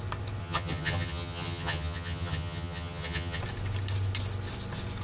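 Screwdriver driving the two long screws into a Holley 2280 carburetor's body, giving faint, irregular small metallic clicks and ticks over a low steady hum.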